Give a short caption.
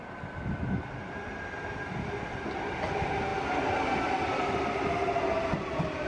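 Freight train on the move, growing steadily louder as it nears.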